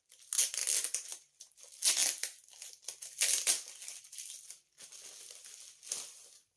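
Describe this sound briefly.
Plastic parcel packaging crinkling and rustling as a package is unwrapped by hand, in several loud bursts with quieter rustling between them.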